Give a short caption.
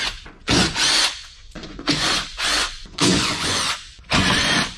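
Cordless drill running in about ten short bursts, each spinning up and down, as it backs out the screws holding the plastic underbody panel.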